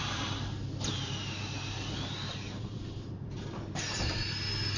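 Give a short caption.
Screen-printing press with a motorized print head cycling over a steady machine hum.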